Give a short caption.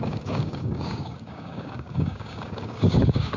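YT Capra 29 full-suspension mountain bike riding fast down a dry dirt singletrack: tyres rolling and scrabbling over dirt, roots and leaves, with the bike knocking and rattling over bumps and wind rushing on the microphone.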